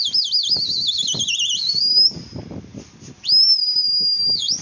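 Two loud high whistles: the first warbles quickly up and down, about six wobbles a second, while sliding slowly lower for about two seconds; after a short pause a second, steady note is held for about a second, swooping up at its start and dipping as it ends.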